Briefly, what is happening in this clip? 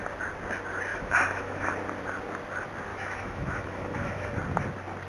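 A horse walking on a grass verge, heard from the saddle.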